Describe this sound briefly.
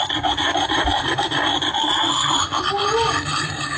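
Steel axe edge being sharpened by hand on the coarse side of a Lansky Puck, a round two-sided sharpening stone.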